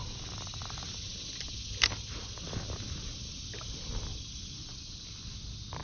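A spinning reel being handled on a fishing rod, with one sharp click about one and a half seconds in and a few fainter ticks, over a steady high hiss of insects.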